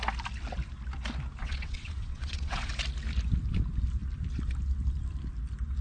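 Shallow water splashing and sloshing in irregular strokes, as of hands and legs working through the water of a flooded rice field, over a steady low rumble.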